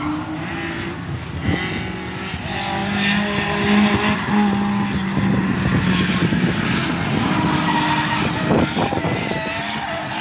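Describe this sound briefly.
Drift car on track, engine revving up and down while its tyres squeal and hiss through a sustained slide.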